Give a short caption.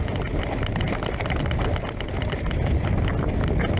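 Mountain bike descending fast on a rough, dry dirt trail: tyres crunching over loose gravel and the bike rattling over bumps, with wind rushing on the microphone.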